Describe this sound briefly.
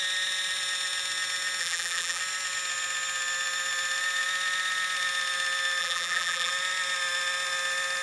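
Electric can opener sitting on top of a can.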